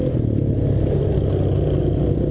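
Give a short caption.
ATV (quad bike) engine running close to the microphone while riding on sand, its pitch rising and falling with the throttle.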